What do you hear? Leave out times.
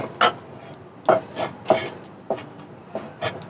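Kitchen knife cutting spring onions on a chopping board: a dozen or so irregular light taps.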